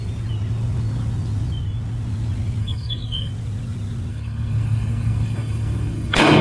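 A few faint bird chirps over a quiet outdoor background, then, near the end, a single sharp shot from a Soviet Mosin PEM sniper rifle fired through its Bramit muzzle suppressor.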